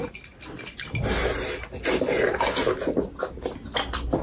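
Close-up eating sounds of momo dumplings: wet chewing and slurping, with a sharp loud smack about two seconds in followed by smaller irregular mouth clicks.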